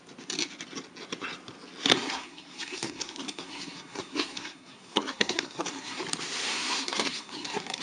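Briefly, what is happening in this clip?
A cardboard box being opened by hand: scattered taps and knocks.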